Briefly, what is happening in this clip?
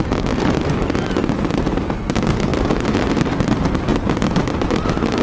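Large public fireworks display: a dense, continuous barrage of shell bursts, bangs and crackling.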